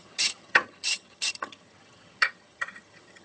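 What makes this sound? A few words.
ratchet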